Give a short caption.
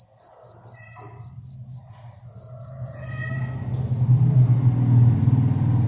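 An insect chirping in a fast, steady pulse.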